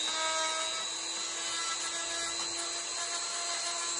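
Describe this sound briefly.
Makita 1/4-inch die grinder with a carbide burr spinning up and grinding into a VW transaxle's magnesium bellhousing, a steady high whine over the scraping of the cut.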